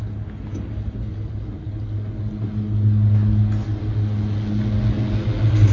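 Poma high-speed quad chairlift running, heard from the chair: a steady low hum from the haul rope rolling over the line sheaves grows louder as a tower approaches. A louder burst of noise near the end is the chair's grip crossing the tower's sheave train.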